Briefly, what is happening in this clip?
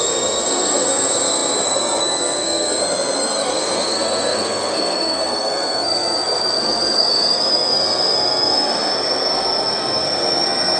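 Small see-through turbojet engine running: a steady rush of air with a high turbine whine that rises slowly and evenly in pitch throughout.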